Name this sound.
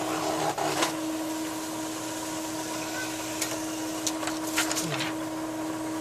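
printer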